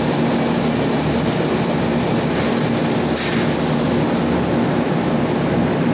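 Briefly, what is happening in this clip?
Steady din of machinery running on a steel-fabrication factory floor: dense, even noise over a low hum.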